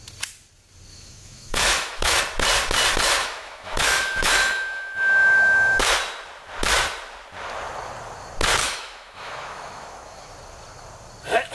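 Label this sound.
pistol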